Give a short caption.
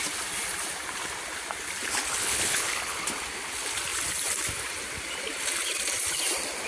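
Homemade 2-inch PVC hydraulic ram pump cycling.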